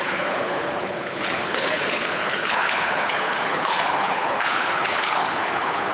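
Ice hockey play in a rink: skate blades scraping the ice and sharp clacks of sticks and puck, several knocks in all, over a steady noisy din that grows louder about one and a half seconds in.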